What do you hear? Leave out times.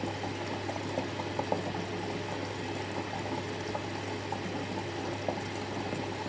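Water running steadily into the drum of a Miele Novotronic W715 front-loading washing machine as it fills for a rinse, over a steady low hum.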